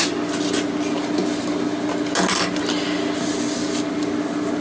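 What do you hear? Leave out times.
Small craft scissors trimming paper.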